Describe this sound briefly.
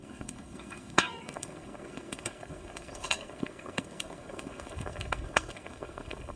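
Scattered clinks and knocks of a large aluminium cooking pot and its metal lid as fish is tipped in and the lid is set on, a few strikes ringing briefly.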